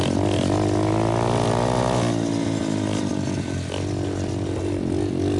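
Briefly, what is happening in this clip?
120cc Honda-clone pit bike's single-cylinder four-stroke engine running under way, its pitch rising and falling with the throttle, with some mechanical clatter.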